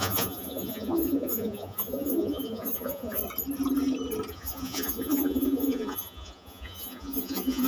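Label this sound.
pigeon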